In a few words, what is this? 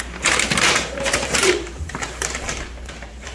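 clicking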